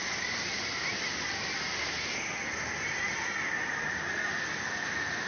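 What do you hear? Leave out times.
Steady din of industrial sewing machines running.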